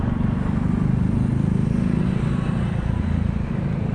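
Street traffic with a motor vehicle's engine running close by, loud and steady, easing off slightly near the end.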